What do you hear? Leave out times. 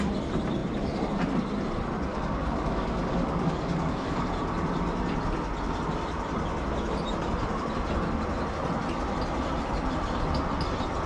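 Miniature railway train running along the track, its wheels clattering and rumbling steadily.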